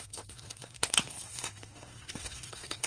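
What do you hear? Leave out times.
Plastic shrink wrap being torn and peeled off a cardboard box by hand: irregular crinkling and crackling with sharp snaps.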